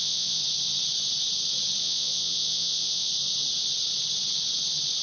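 A steady, high-pitched insect chorus, one even shrill drone that neither breaks nor changes.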